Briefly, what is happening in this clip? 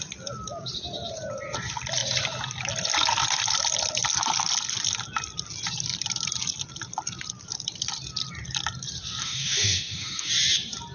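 Hands squeezing and swishing chopped bitter gourd in a metal basin of water, with water dripping and splashing back into the basin: the juice is being wrung out to take away the bitterness.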